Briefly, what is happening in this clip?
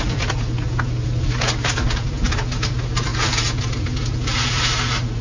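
Ground beef sizzling as it fries in a skillet, stirred now and then so that the utensil scrapes and clicks against the pan. A steady low hum runs underneath.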